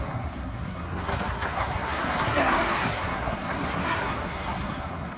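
Small surf washing up a sand beach, the foamy wash of a wave swelling and fading about halfway through, with wind buffeting the microphone.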